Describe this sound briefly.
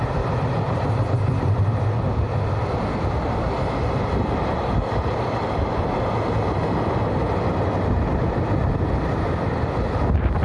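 Container freight train passing close alongside the platform.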